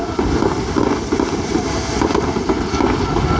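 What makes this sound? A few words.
fireworks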